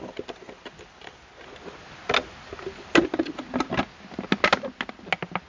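Irregular crinkling clicks and taps of a thin clear plastic drink bottle, cut in two, as its halves are handled and pressed back together. The clicks are sparse at first and come thick and fast from about halfway in, with the sharpest snaps near the middle.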